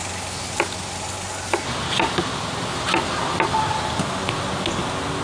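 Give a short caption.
Chef's knife slicing through tomatoes and striking a wooden cutting board: about a dozen short, sharp clicks at irregular spacing over near silence.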